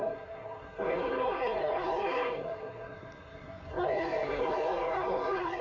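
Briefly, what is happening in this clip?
Train horn sounding in long blasts of several notes at once.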